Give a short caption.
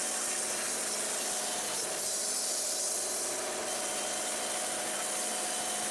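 Wood-Mizer LT70 band sawmill running steadily while its band blade saws a white oak log: a steady engine tone under a hiss from the blade.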